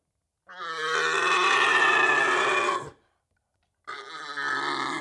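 Red deer stag's rutting roar, given twice: a long roar of about two and a half seconds, then after a short pause a second roar that starts strong and trails off.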